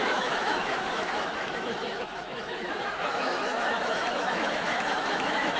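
Large audience laughing together at a punchline, a steady wash of many voices at once.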